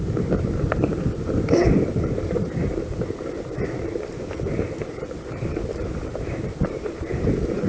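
Mountain bike riding over a gravel track, heard from the rider's camera: a low rumble of tyres on gravel and wind on the microphone, with small knocks and rattles from the bike.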